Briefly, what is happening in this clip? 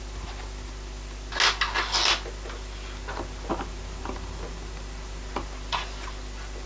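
Handling sounds of a circuit board being set and clamped in a small PCB vise.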